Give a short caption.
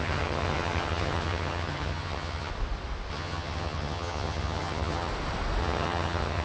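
Surf washing onto the beach, rising and falling as waves come in, with wind buffeting the microphone.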